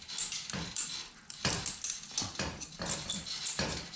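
Irregular light metallic clicks and scrapes of a thin steel safety cable being fed through the looped end of a garage door extension spring, with the spring coils ticking against the cable.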